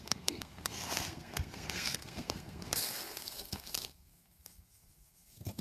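Small twig campfire crackling with many sharp pops for about four seconds. Then it drops away suddenly to near quiet, with a couple of soft crunches of a hand working in snow near the end.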